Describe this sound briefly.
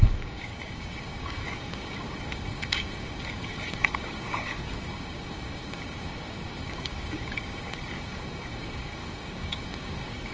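Kayak paddling on calm water: faint drips and light splashes from the paddle strokes over a quiet background.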